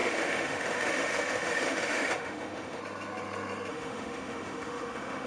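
Full Boar band saw cutting a thin, veneer-thin strip off a board run against the fence. The cutting noise stops suddenly a little over two seconds in, as the cut finishes, and the saw then runs free with a steady motor hum.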